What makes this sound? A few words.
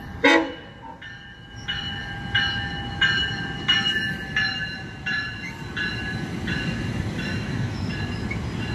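commuter train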